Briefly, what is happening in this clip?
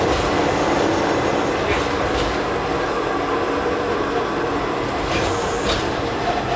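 KiHa 31 diesel railcar rolling slowly through a station, heard from the driver's cab: the engine drones steadily under the noise of the wheels on the rails.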